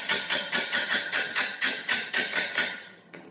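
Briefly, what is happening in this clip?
Ratcheting come-along winch being cranked.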